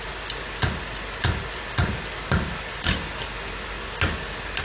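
Irregular sharp clicks and taps, about two a second, as small CubicFun 3D puzzle pieces are handled and pressed together.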